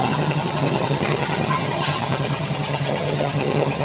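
A small engine running steadily in the background with a fast, even pulse, under faint voices.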